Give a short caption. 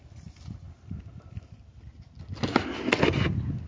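Cardboard box being handled and opened by hand: rustling, scraping and tapping of cardboard.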